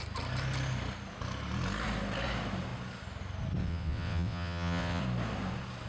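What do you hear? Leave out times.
4x4 pickup truck engine revving up and down in repeated surges as the truck crawls over rocks.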